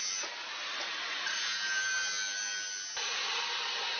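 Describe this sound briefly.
Angle grinder with an abrasive disc grinding a forged steel machete blade: a continuous high, rasping grind of abrasive on metal that shifts abruptly in loudness and tone several times.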